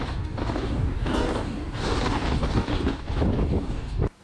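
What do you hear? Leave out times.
Wind rushing over a rider-worn camera's microphone as a downhill mountain bike is ridden fast over rough dirt trail, mixed with tyre noise and rattling knocks from the bike.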